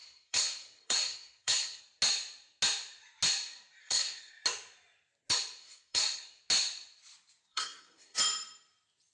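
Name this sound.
hammer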